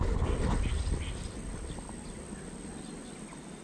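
Rustling and sharp clicks of a fishing rod and reel being handled through a cast, fading out about a second in. Then a quiet open-air background with a few faint, short high chirps near the end.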